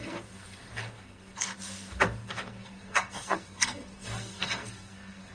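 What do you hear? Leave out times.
A metal ladle scraping and knocking against a frying pan as vegetables are stirred, in irregular strokes.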